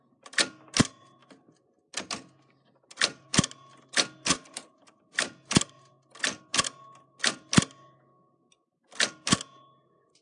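Typewriter typing letter by letter: sharp clacks of the typebars striking the paper, often in quick pairs, each with a short metallic ring, about one or two strokes a second, stopping about nine and a half seconds in.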